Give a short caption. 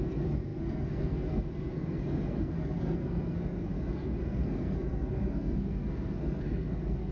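Boeing 737-800 taxiing, heard inside the cabin: a steady low rumble from its CFM56-7B engines at taxi power, with a faint low hum.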